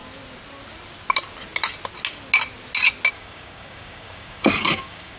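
Kitchenware clinking: a quick run of about eight light clinks of glass or dishes, then one louder knock near the end.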